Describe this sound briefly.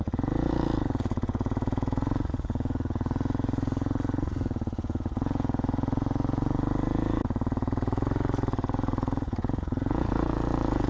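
Hawk DLX dirt bike's single-cylinder engine running as it is ridden along a trail.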